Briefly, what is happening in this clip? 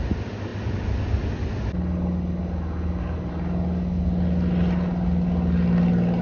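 An airplane flying low overhead, its engines making a steady drone with several held tones.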